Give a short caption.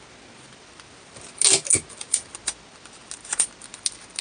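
Handling noise from a small yarn-wrapped cardboard craft piece being worked by hand: a few soft clicks.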